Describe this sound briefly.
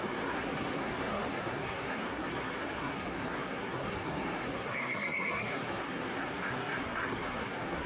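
Fast-flowing river water running over a stony bed, a steady wash of water noise.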